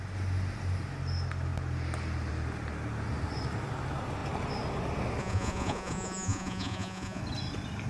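A car's engine running as it drives along, with a steady low rumble, and a few short, high bird chirps.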